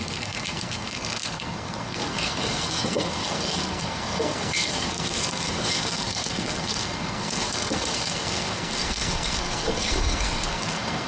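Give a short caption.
Dried flower and grass stems rustling and crackling as they are handled and pushed into a ceramic vase, with scattered light clicks and small taps.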